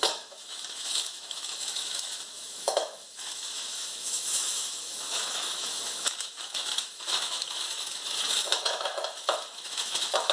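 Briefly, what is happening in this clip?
Brussels sprouts poured from a crinkling plastic bag into a hot oiled skillet, hissing and crackling as they hit the oil. A few sharper knocks come as sprouts land in the pan.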